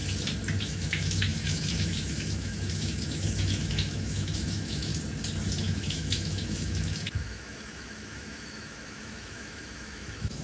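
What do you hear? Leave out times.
Handheld shower head spraying water over bare feet and splashing into a bathtub.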